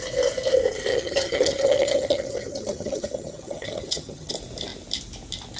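Soda poured from a can into a glass mason jar over ice, faint. A steady gurgling pour for the first couple of seconds, then soft crackling of fizz and foam as the jar fills.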